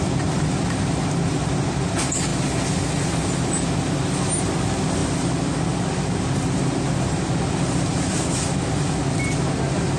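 Inside a city bus: steady engine hum and road noise as the bus slows and comes to a stop. The engine then idles while it stands at the stop, with a couple of brief clicks.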